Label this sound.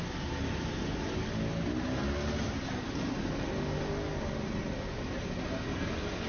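road traffic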